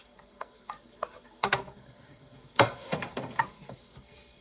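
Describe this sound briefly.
Garlic sizzling in hot oil in a nonstick frying pan, stirred with a wooden spatula.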